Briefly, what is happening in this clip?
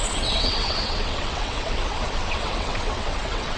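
Steady rush of a rocky river's flowing water, with birds chirping in short calls on and off over it.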